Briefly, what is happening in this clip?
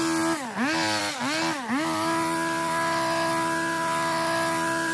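A petrol garden power tool, of the chainsaw or hedge-trimmer kind, running at high revs.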